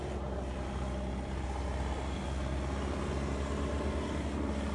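Backhoe loader's diesel engine running steadily at close range, a low, even engine drone.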